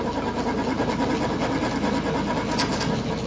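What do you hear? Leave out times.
Monks' metal sand funnels (chak-pur) being rasped with a scraper, a steady fast scratching that lets coloured sand trickle onto the mandala.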